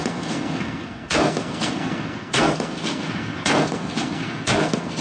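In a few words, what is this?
rifle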